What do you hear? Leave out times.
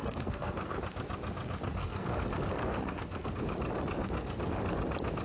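Narrowboat's engine running steadily with an even chugging rhythm while under way, with wind buffeting the microphone.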